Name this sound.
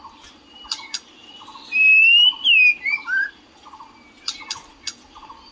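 songbird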